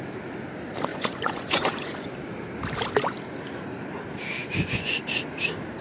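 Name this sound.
fish splashing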